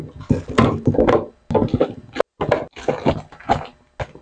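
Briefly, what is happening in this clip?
Plastic-wrapped snack packets and candies crinkling and rustling as they are handled and dropped into clear plastic canisters and glass jars, with irregular clicks and knocks against the containers.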